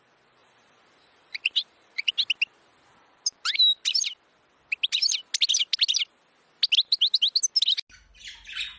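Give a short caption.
Budgerigars calling.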